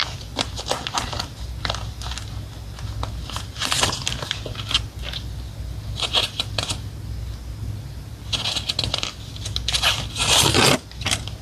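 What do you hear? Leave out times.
Paper, stickers and tape being handled close up while decorating a journal: tearing, peeling, rustling and small taps in irregular short bursts, with a few louder knocks.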